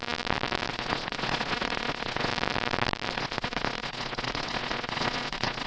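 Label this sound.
noise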